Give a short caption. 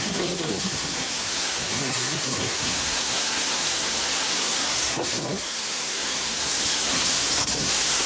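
Waterfall plunging into its rock pool close by.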